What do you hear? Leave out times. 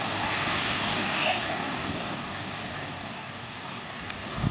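Cessna 208B Grand Caravan EX turboprop landing.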